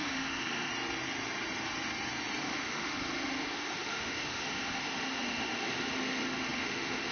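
Milwaukee M18 Fuel cordless hammer drill running steadily under load as its hole saw cuts into a pine board. It starts right at the beginning and holds an even pitch and level throughout.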